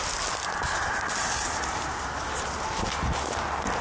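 Handling noise from a camera being passed from hand to hand, with a few soft footsteps on grass. It is a steady rustling hiss with faint scattered ticks, several of them in the last second.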